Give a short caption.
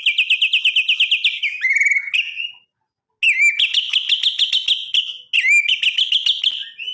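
White-rumped shama (murai batu) singing loudly.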